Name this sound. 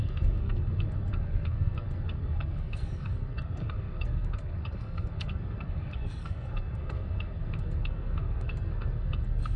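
turn signal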